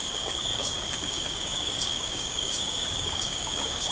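A steady, high-pitched insect drone with a faint pulse about three times a second, over quiet forest background.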